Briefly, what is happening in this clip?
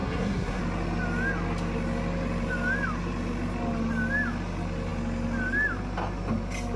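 Diesel engines of a JCB 3DX backhoe loader and farm tractors running steadily while the backhoe digs and loads earth.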